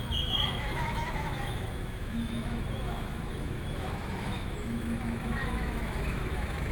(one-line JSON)
{"title": "Huaxi St., 萬華區, Taipei City - Traditional temple festivals", "date": "2012-12-04 16:20:00", "latitude": "25.04", "longitude": "121.50", "altitude": "13", "timezone": "Asia/Taipei"}